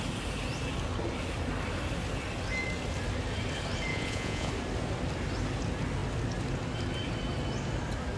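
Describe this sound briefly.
Steady outdoor background noise with scattered short, high bird chirps through it.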